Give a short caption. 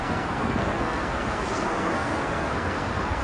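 Steady low outdoor background rumble with no train passing on the bridge.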